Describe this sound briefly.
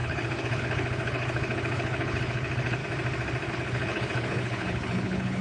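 Motorcycle engine idling steadily.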